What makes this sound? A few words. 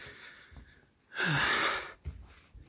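breathing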